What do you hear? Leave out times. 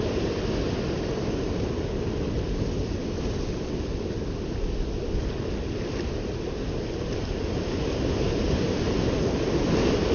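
Surf washing over rocks with wind buffeting the microphone, a steady rush.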